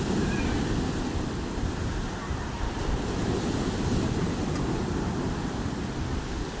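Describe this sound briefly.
Rough sea surf breaking on a pebble beach.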